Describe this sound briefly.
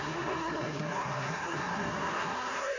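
Ferrari F2007 Formula One car's 2.4-litre V8 heard onboard.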